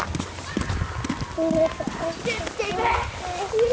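Footsteps crunching through snow in an uneven rhythm, mixed with short snatches of children's voices.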